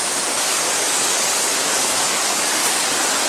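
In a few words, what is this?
background noise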